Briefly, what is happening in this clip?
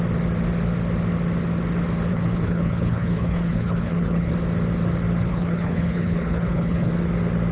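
Cessna 182 Skylane's piston engine and propeller droning steadily in cruise flight, heard inside the cabin.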